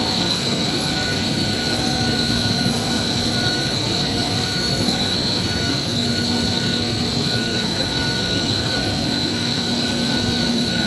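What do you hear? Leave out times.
Steady running noise of an industrial heat exchanger plant: a continuous rushing hiss with two steady high-pitched whines.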